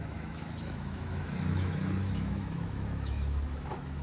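A low, steady motor hum that grows a little louder near the end, with a few faint clicks.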